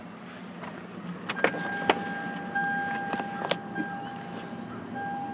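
A few sharp clicks of switches or buttons inside a car's cabin, then a thin steady electric motor whine with a faint fan-like hiss. The whine drops out briefly a couple of times and stops just before the end.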